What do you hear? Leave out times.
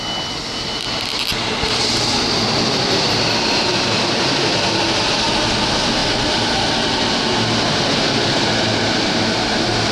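E233-series electric commuter train running into the platform and slowing.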